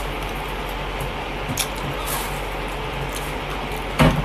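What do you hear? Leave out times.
Eating sounds from someone chewing chicken with her hands, with small wet clicks and smacks.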